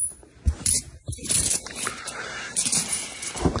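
Colombian coins being handled: a short high ring at the start, then a few light metallic clicks.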